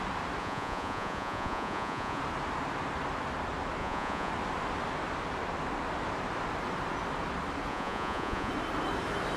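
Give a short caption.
Steady road traffic noise.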